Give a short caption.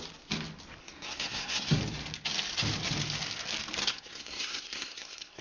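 Handling noise around a plastic bucket of tire-mounting paste.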